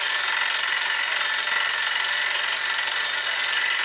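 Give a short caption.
Truck-mounted well-drilling rig drilling a geothermal borehole: steady loud machine noise of the running rig and air drilling, with cuttings and spray blowing out at the wellhead.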